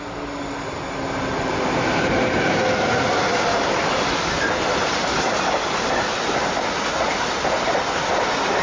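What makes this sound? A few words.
freight train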